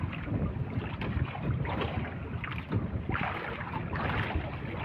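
Wind buffeting the microphone over moving sea water, an uneven rushing noise with a louder gust about three and a half seconds in.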